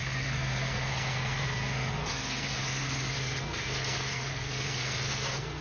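Honda-engined petrol pressure washer running steadily while its spray jet hisses onto a motorcycle, sending foam over the bike. The spray cuts off near the end and the engine keeps running.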